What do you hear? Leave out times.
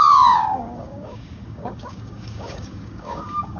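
Hens and Australian magpies calling.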